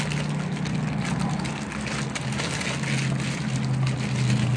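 Crinkling and rustling of plastic packaging being handled, many small irregular crackles, over a steady low hum.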